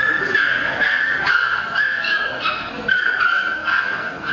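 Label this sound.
dog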